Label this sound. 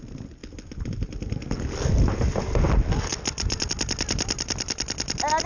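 paintball marker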